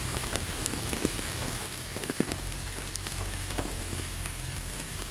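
Steady rain falling, with scattered drop patters and a faint low hum underneath.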